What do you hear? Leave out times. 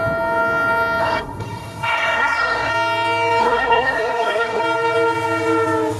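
Passenger train running past with a dense rumble that grows steadily louder.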